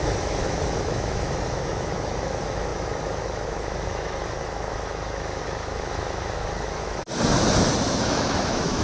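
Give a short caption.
Steady surf with a steady motor drone running under it, the kind a small fishing boat's outboard engine makes.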